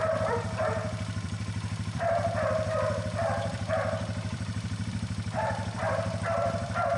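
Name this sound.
puppy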